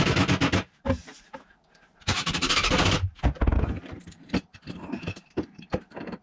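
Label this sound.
impact driver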